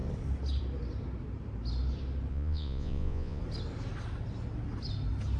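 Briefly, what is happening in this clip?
A bird calling over and over.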